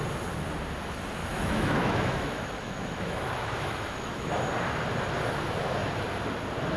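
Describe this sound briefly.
Boeing 787's Rolls-Royce Trent 1000 jet engines running on the landing rollout.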